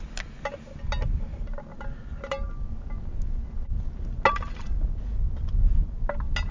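Scattered clinks and knocks of hard objects, some with a short ring, in clusters about half a second in, around two and a half and four and a half seconds in, and several in quick succession near the end, over a steady low rumble.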